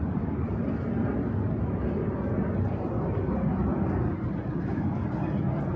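City street ambience: a steady rumble of road traffic.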